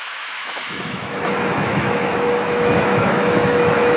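NASA T-38 Talon jet trainer's twin J85 turbojets running on the runway. A steady tone over a rushing engine noise comes in about a second in and slowly grows louder.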